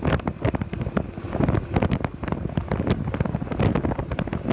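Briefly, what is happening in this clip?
Heavy wind buffeting the microphone of a moving scooter, gusting unevenly throughout, with a faint steady hum from the scooter underneath.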